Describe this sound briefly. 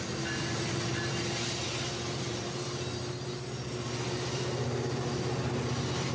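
Amtrak California bilevel passenger train rolling past, a steady rumble of steel wheels on rail with the steady drone of its diesel locomotive.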